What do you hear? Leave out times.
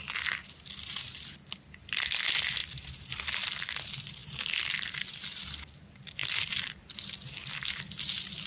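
Old coloured soap being crushed.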